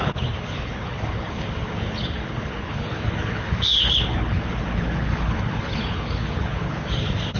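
A bird chirps a few short times, the loudest call a quick double chirp about halfway through, over a steady low rumble.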